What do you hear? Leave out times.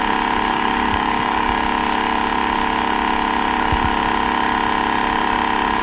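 Steady electrical hum, a whine made of several tones at once, with a few faint low knocks.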